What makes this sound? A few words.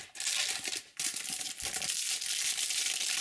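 foil wrapper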